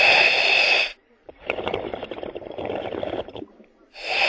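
A scuba diver breathing through a demand regulator: a loud hissing inhalation of about a second, a longer, quieter crackle of exhaled bubbles, then another hissing inhalation near the end.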